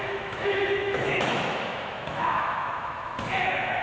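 Punches striking handheld focus mitts: a few sudden thuds in the ring, with pitched voice sounds between them.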